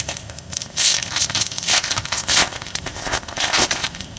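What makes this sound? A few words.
card pack wrapper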